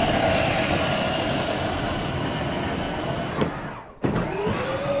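Mickey Mouse Power Wheels battery-powered ride-on car driving, its electric motor giving a steady whine over the noise of its plastic wheels rolling on paving stones. The sound cuts out briefly about four seconds in, and then the whine rises back up as the car gets going again.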